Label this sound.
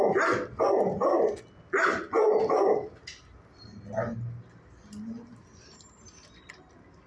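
dog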